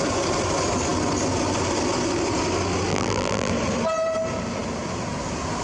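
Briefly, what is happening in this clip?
Alsthom diesel-electric locomotive running steadily as it moves slowly along the tracks.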